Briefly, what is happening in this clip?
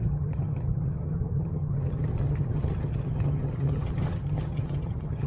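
Steady low rumble of a car driving, engine and tyre noise heard from inside the cabin.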